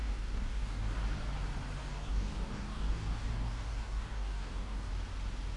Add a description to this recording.
winds through poplar tree, cars and motorbikes traffic, no stopping, no brakes, no driving off, just abandoned houses with already visible decay ... everything seemingly fluid nowadays